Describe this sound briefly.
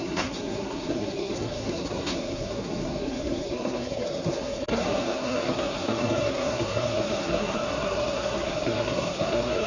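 Hot air rework gun blowing steadily, with a steady whine underneath.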